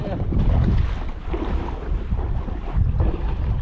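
Wind buffeting the microphone, loudest about half a second in, over water lapping and splashing around a kayak hull being towed through shallow water.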